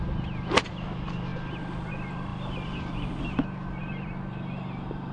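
A 52-degree wedge strikes a golf ball with one sharp click about half a second in, over a steady low hum.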